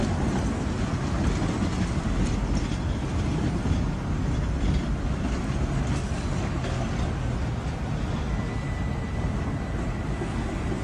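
Tatra KTNF6 articulated tram (a rebuilt KT4) running past on its rails: a steady rumble with scattered light rail clicks, easing off slightly as it moves away.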